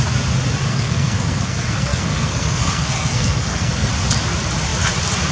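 Steady outdoor background noise: a low rumble under an even hiss, with a few faint clicks about four and five seconds in.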